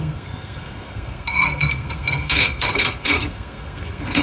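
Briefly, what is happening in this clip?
Chopsticks clicking and tapping against a nonstick frying pan while working a thin layer of beaten egg cooking in butter: scattered light ticks.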